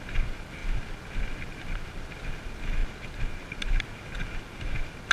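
Footsteps of a hiker walking at a steady pace on a dirt forest path, about two steps a second, with a few sharp clicks a little past the middle.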